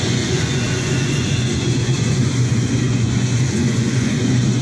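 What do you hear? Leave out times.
Norfolk Southern double-stack intermodal freight cars rolling past on the rails: a loud, steady rumble and rattle of steel wheels and car bodies.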